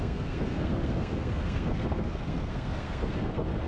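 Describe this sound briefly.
Wind rushing and buffeting over the microphone of a camera on a scooter moving at road speed, with the scooter's running and tyre noise underneath. The rumble stays steady throughout.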